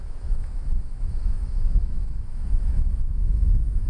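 Wind buffeting the microphone: a loud, uneven low rumble. Insects chirr faintly and steadily in the background.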